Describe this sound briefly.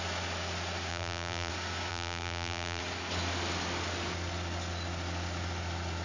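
Steyr tractor's diesel engine working steadily under load, pulling a cultivator through dry soil.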